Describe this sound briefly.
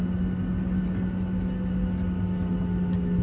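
Steady cabin drone of a Boeing 737-700 taxiing on idling engines: a constant low hum over a rumble. A few faint ticks are heard.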